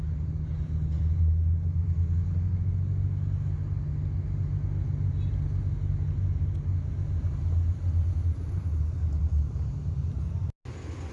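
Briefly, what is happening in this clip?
Street traffic noise: cars driving past with a steady low rumble.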